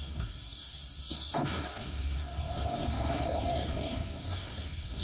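Stunt scooter landing with one sharp clack about one and a half seconds in, then its wheels rolling over pavement with a faint whine.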